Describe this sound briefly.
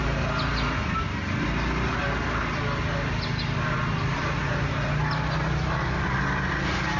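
Steady low engine rumble.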